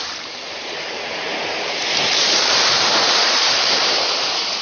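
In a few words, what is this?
ocean waves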